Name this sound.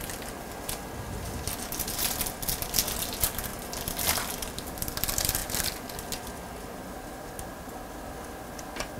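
card pack wrapper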